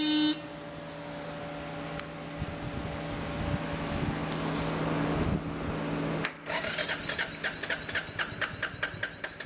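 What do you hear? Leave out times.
Suzuki Savage 650 motorcycle: a steady hum.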